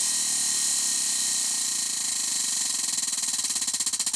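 Tabletop spinning prize wheel whirling, its pegs flicking the pointer so fast that the clicks run together into a buzz, then slowing near the end into separate ticks as the wheel loses speed.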